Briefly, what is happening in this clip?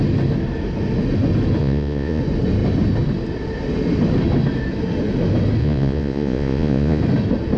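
A freight train of empty tank cars rolling past.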